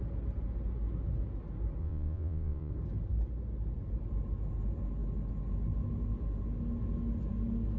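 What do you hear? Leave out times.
Steady low rumble of road and engine noise heard from inside a car's cabin while driving at speed on an expressway.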